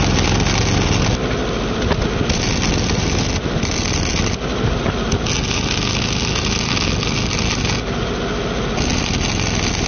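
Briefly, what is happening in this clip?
A vehicle engine running.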